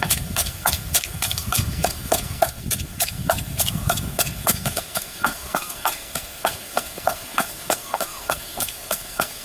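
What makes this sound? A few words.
mortar and pestle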